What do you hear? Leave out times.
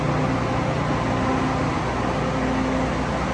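Steady electrical hum of an energized oil-filled distribution transformer in a substation, several steady tones over an even rushing noise.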